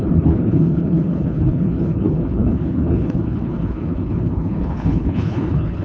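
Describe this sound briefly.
Metre-gauge electric train running along street track, heard from inside the driver's cab: a steady low rumble of wheels on rail with motor hum.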